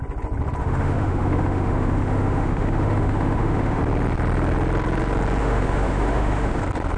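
Royal Enfield Classic 350 single-cylinder engine running steadily as the motorcycle rides uphill, heard from the rider's seat together with road noise.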